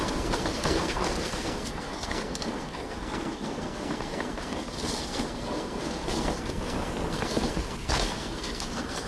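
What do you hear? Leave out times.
Full-suspension mountain bike riding dirt singletrack: a steady rush of tyre noise and wind on the microphone, with the bike rattling and several sharp knocks as it hits bumps.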